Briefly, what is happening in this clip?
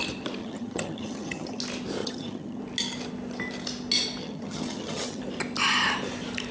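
Close-up eating sounds: fried chicken being bitten and chewed, with scattered short clicks and knocks.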